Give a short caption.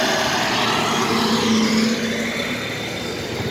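Homemade tracked rice harvester's engine running steadily under working load.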